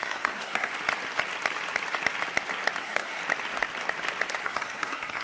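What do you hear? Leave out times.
Audience applause in a lecture hall: many people clapping steadily.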